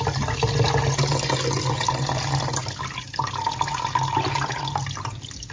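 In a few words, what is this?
dripping water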